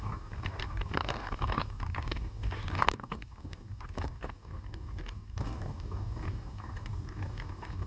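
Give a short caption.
A bicycle ridden over a rough dirt and gravel road, heard from a camera on the bike: a heavy low rumble of wind and road buffeting the microphone, with frequent sharp rattles and knocks as the bike jolts over bumps.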